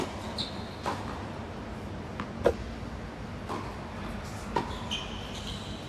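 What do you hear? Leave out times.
Tennis balls struck by rackets and bouncing on a hard court during doubles rallies: a string of short sharp pops.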